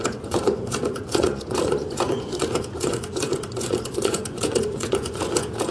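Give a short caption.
Ratchet service wrench clicking rapidly and unevenly as it turns the suction-line service valve stem down toward front seat. Beneath it runs the steady hum of the air-conditioner condensing unit, still running during the pump-down.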